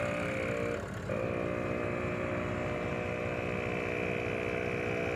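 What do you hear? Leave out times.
ARB twin 12-volt on-board air compressor running steadily with an even mechanical whine, pumping air through the hoses.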